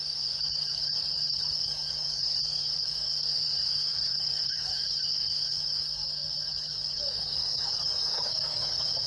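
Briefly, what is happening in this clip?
A steady, high-pitched chorus of night insects trilling without a break, over a faint low hum.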